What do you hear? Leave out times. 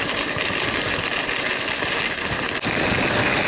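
Mountain bike tyres rolling fast over a gravel road.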